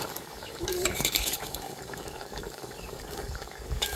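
Metal spoon clinking against a steel bowl and a cooking pot as boiled chickpeas are scooped out and tipped into simmering gravy. There are a few light clinks, a cluster about a second in and louder ones near the end.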